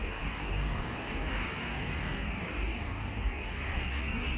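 Steady hiss of rain and car tyres on a wet city avenue, with a low traffic rumble underneath.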